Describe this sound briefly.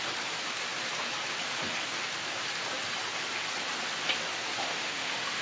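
Steady hiss of falling rain, even throughout.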